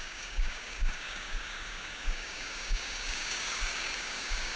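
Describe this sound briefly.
Small ocean surf washing and hissing in the shallows.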